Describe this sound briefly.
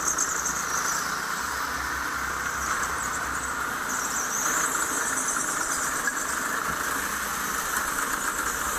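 A go-kart running on a race track, its engine sound and noise steady throughout, with high squeals coming and going several times.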